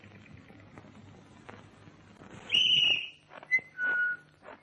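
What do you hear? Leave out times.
Bird-like whistled calls.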